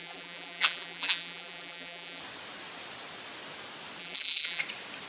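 Two light clicks about a second in, then a short burst of rapid clicks near the end, from a hex driver with a 0.3 Nm torque-limiting adapter tightening a grub screw in a dental milling tool's collar. The burst is the adapter's clutch slipping as the screw reaches its set torque.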